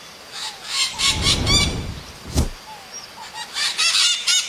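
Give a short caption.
Maritaca parakeets giving rapid, harsh screeching calls in three bouts.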